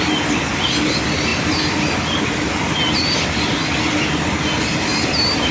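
Male Eurasian bullfinch singing: a string of short, soft whistled notes, about two a second, some lower and some higher. Beneath them is a faint steady low hum.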